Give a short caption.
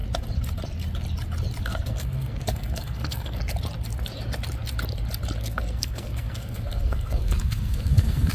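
A dog chewing and crunching raw lamb shank and ground beef, with irregular short crunches and clicks, over a steady low hum.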